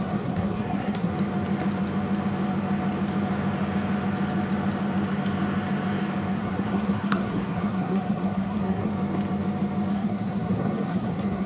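Thick cream-and-cheese Alfredo sauce simmering in the pan, bubbling steadily with a fine, even patter.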